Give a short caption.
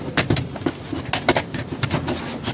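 Irregular sharp plastic clicks and snaps from a Dell Inspiron 14 3000-series laptop's palmrest cover being pried and unclipped from its base. A faint low hum sits underneath.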